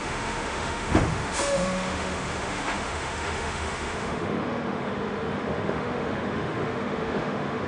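Heavy military truck's diesel engine running steadily among flight-line noise, with one sharp knock about a second in. The sound turns duller about halfway through.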